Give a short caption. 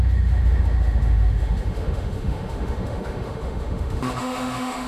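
Heavy truck engines rumbling.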